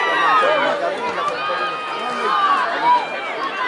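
Many overlapping voices of young rugby players and spectators shouting and calling out during play, with no single clear speaker; one shout stands out a little after three seconds in.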